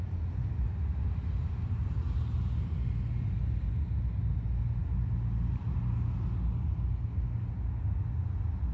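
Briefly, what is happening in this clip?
Road vehicles driving past: a steady low engine rumble, with the tyre and engine noise of passing cars rising and falling a few times.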